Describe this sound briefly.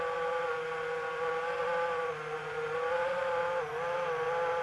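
Quadcopter motors whining steadily, the pitch rising and falling as the throttle changes through the turns.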